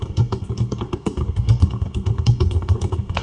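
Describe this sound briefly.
Fast typing on a computer keyboard: a quick, uneven run of key clicks as a search query is typed in.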